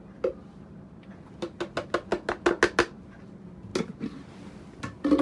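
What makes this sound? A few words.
powder jar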